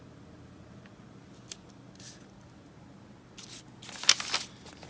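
Paper sheets rustling and crinkling as they are handled: a few faint rustles, then a louder crinkle about four seconds in, over a steady low hum.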